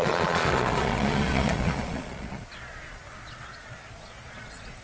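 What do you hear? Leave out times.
Tram rolling past close by on its rails: a loud rumble of wheels on track, with short bursts of harsher noise.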